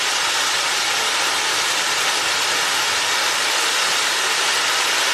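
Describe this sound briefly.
Kimbolton Fireworks Colour Spinner Catherine wheel spinning and burning: the steady hiss of its fountain charges driving the wheel and spraying brocade sparks, even throughout with no crackles or bangs.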